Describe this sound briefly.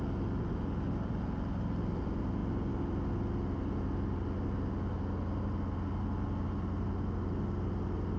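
Robinson R22 helicopter running steadily: a loud, even drone from its piston engine and rotor, with a fast fine pulsing and no change in pitch.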